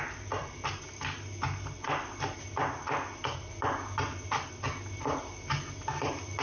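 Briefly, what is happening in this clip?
Kitchen knife chopping garlic cloves on a wooden cutting board.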